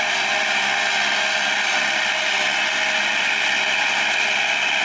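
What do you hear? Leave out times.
Kubota L4708 tractor's 47-horsepower diesel engine working a field under load, pulling a plough.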